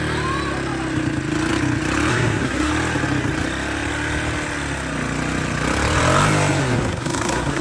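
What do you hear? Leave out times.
Honda three-wheeler's engine revving up and down repeatedly under load as it churns through deep mud and water, the pitch rising and falling over and over.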